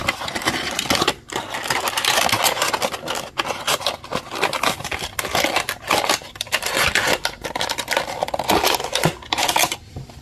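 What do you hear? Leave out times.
Toy blind-box packaging being opened by hand: rapid crinkling, tearing and clicking of cardboard and plastic wrap.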